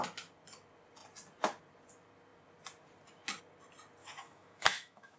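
Irregular sharp plastic clicks and taps as a Fujitsu Siemens LifeBook E8010 laptop's keyboard is pressed and snapped back into its place in the case. The loudest snaps come about a third of half a second in and about four and a half seconds in, with lighter clicks between.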